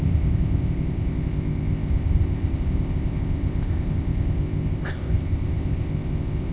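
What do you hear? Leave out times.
Steady low roar of a Boeing 767-300's jet engines and rushing air, heard from inside the passenger cabin during the climb after takeoff.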